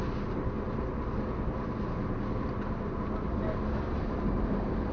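Fishing boat's engine running steadily at sea, a low even rumble mixed with wind and wave wash.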